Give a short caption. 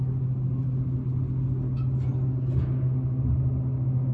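Otis traction elevator car riding down: a steady low hum.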